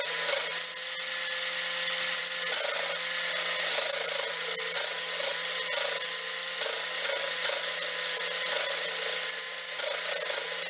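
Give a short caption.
Unimat 1 toy lathe running, its small motor and spindle turning as the tool cuts a short aluminium rod: a steady whine over the scratchy hiss of the cut.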